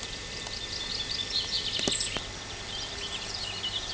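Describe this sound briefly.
Small birds chirping on and off over a steady low hum.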